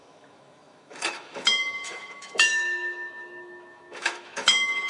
Asnières-sur-Oise, France - Abbaye de Royaumont - clocher
Abbaye de Royaumont
Clocher : 7h - 8h et 10h
Île-de-France, France métropolitaine, France, 13 October 2017